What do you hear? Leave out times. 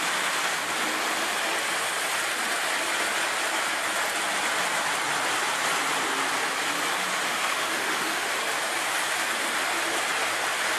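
Several model trains running at once: the steady, noisy rumble and clatter of their wheels and motors on the track, mostly from the O scale trains.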